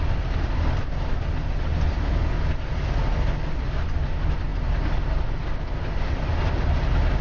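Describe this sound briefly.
Diesel locomotive under way, heard from its cab: a steady low engine drone mixed with the rolling noise of the wheels on the rails.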